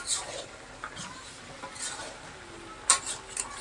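A utensil scraping and clinking in a cooking pot as meat and potatoes are stirred: a couple of sharp strokes at the start and a few more about three seconds in.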